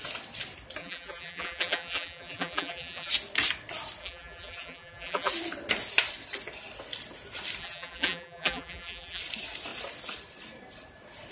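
Sheet of paper being folded and creased by hand: irregular rustles and crisp crackles, with scratchy strokes as folds are pressed flat against the surface.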